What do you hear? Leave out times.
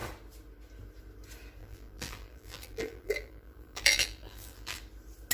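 Kitchen things being handled on the counter: a scattering of clinks and knocks of dishes and containers.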